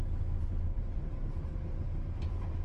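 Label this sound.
bus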